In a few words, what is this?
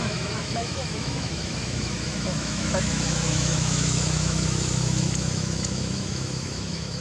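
rumble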